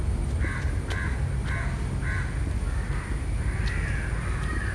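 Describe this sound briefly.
Birds calling in harsh, repeated bouts that come and go, over a steady high thin tone and a low rumble.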